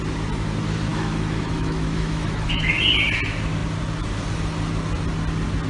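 A white husky puppy gives one short, high-pitched squeak about two and a half seconds in, over a steady low hum.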